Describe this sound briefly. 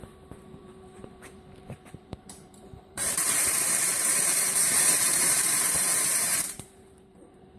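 MIG welder arc crackling and hissing as a crack in a Model T's steel frame cross member is welded.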